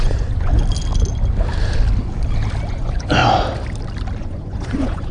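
Shallow seawater splashing and sloshing among shoreline rocks as a hooked leopard shark is pulled in through it, over a steady low rumble, with one louder burst about three seconds in.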